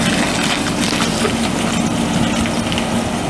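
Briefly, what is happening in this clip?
Pickup truck's 6.0-litre V8 gas engine idling, a steady low hum with scattered faint ticks.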